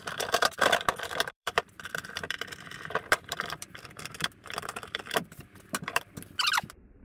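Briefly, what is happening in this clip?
Dense crackling, rattling and scraping of handling as a plastic consumer unit lid is fitted over packed paper and straw.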